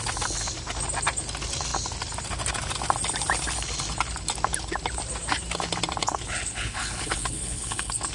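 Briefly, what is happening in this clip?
Domestic ducks dabbling in a metal pan of feed pellets: a dense, irregular patter of bills clicking and scrabbling through the pellets against the pan.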